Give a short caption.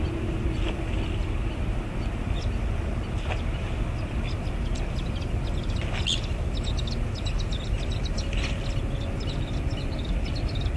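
Steady low rumble of a large ship under way.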